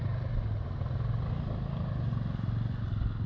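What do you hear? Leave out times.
Large dual-sport motorcycle engines run at low speed, the throttle rising and falling as the bikes crawl over wet, rough ground and up a muddy bank.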